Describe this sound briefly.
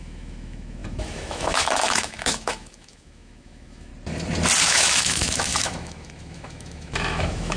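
A car tyre rolling over and crushing small objects on concrete: about five separate passages of cracking and crunching.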